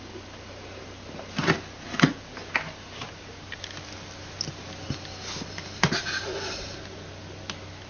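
A handful of light clicks and knocks, about six spread over a few seconds with the sharpest two near the start, and a soft rustle shortly after the middle, over quiet room tone.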